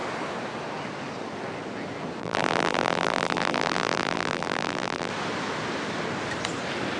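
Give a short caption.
Surf breaking and washing up a sand beach: a continuous rushing wash that swells and eases as the waves come in.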